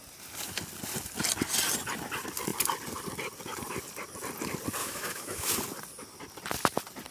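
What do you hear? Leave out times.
Hunting dog panting close by, over a steady rustle and crackle of dry straw and grass being pushed through.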